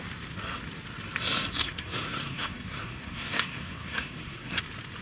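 A person eating from a bowl with chopsticks: a few short scrapes, slurps and rustles, with a single sharp click near the end.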